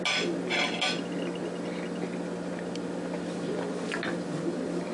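Cutlery clinking against a dish a few times in the first second or so, and once more, fainter, about four seconds in, as a bite of dessert is taken.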